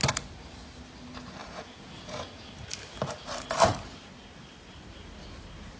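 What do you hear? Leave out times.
Irregular small clicks and taps of a screwdriver on screws, plastic wire connectors and a circuit board as the board is unscrewed and taken out of a security camera's plastic housing.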